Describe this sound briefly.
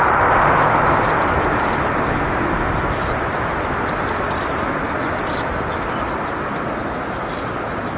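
Boeing 777-200ER jet climbing out after takeoff.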